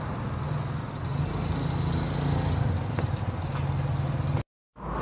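A steady low mechanical hum in the background, with a faint click about three seconds in as small wire connectors are pushed onto the welder's circuit boards. The sound cuts out for a moment near the end.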